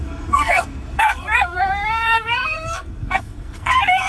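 Siberian Husky puppy vocalizing in a string of short yips and whiny yowls, with one drawn-out call of about a second near the middle that rises and then holds steady.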